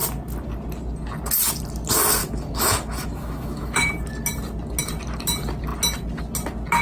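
Noodles slurped in several short bursts and chewed close to the microphone. A few light clicks of chopsticks against the bowl follow in the second half.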